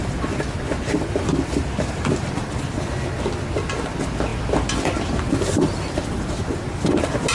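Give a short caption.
Motorcycle inner tube being worked by hand into a front tyre on a spoked wheel: irregular rubbing and handling noises of rubber.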